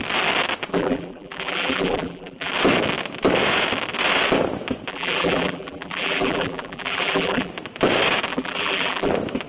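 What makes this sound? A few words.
fireworks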